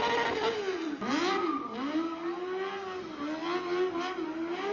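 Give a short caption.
Sport motorcycle engine revving hard over and over.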